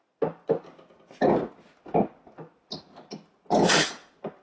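Flat-screen TV being set onto its wall mount: a string of knocks and clunks as it is hooked onto the wall plate and pushed into place, the loudest, sharpest clunk about four seconds in.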